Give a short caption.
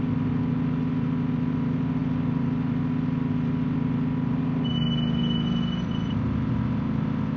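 An engine running steadily.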